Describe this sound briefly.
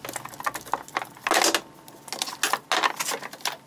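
Irregular clicks and knocks of parts being handled deep in a Mazda RX-8 engine bay while the ignition coils are unbolted and worked loose.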